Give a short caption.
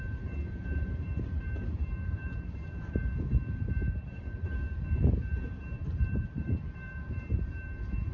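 Freight train tank cars rolling through a road crossing: a steady low rumble of wheels on rail.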